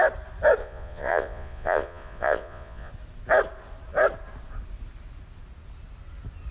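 Giant Schnauzer service dog barking at a decoy in a hold-and-bark (Verbellen) exercise: seven barks, about two a second with a brief gap after the fifth, stopping about four seconds in.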